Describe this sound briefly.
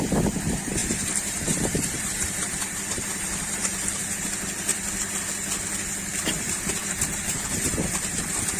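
Air compressor driving a compressor-based (air-lift) borewell pump, running with a steady hum.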